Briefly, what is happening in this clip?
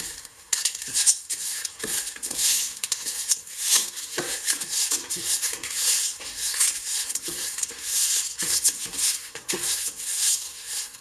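Wooden spatula scraping and knocking around a stainless steel pan, stirring mung beans in a few repeated strokes.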